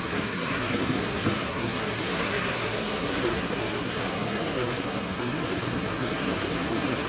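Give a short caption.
Sea surf washing steadily against a rocky shore, slowly swelling and easing, with a few faint clicks.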